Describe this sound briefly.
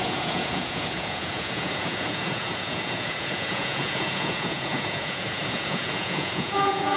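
CC201 diesel-electric locomotive hauling a passenger train through a station without stopping: loud engine, wheel and rail noise as it passes close by.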